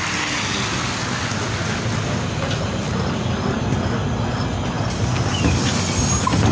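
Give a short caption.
A LiAZ-5292 city bus pulling in to the stop over steady street traffic.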